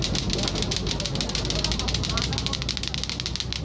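Busy market ambience: a murmur of background voices over a low rumble, with a rapid, evenly spaced clicking that goes on throughout.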